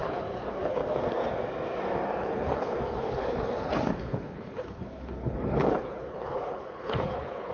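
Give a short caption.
Wheels rolling over a concrete skatepark floor: a steady rolling noise with a few sharp knocks and clacks along the way.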